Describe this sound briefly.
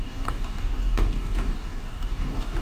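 Cockatiel's beak tapping and pecking at the hard clear plastic lid of a CD spindle case: about ten sharp, irregular clicks.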